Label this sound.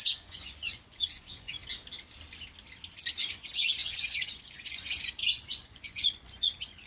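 lovebird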